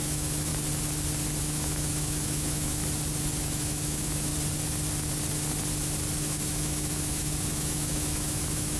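Steady hiss with a low electrical hum underneath, the background noise of an old VHS tape recording with no programme sound on it.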